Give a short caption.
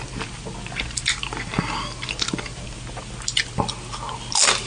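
Close-miked eating: a bite into a crisp fried birria taco dipped in consomé.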